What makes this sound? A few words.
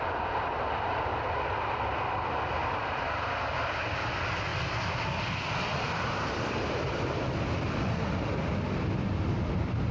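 jet aircraft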